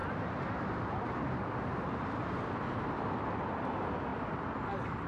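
Steady outdoor background noise with no distinct events.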